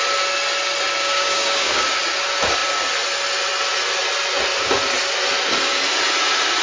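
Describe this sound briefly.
iRobot Roomba 577 robot vacuum running: a steady whirring hiss with a constant whine, and a few light knocks.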